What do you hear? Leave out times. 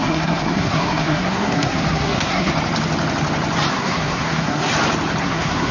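Reversible concrete drum mixer running steadily, its engine droning at a constant pitch.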